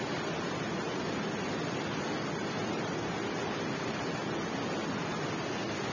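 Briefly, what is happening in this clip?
Fast, silty mountain river rushing steadily over rocks, an even wash of water noise.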